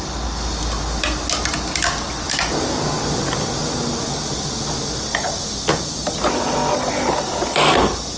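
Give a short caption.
Light clicks and knocks of a plate and the lid of a capsule coffee machine being handled.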